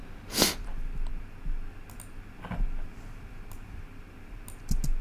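A handful of scattered clicks from a computer mouse and keyboard, one louder click about half a second in, the rest faint, while volume faders are grouped in a Pro Tools session.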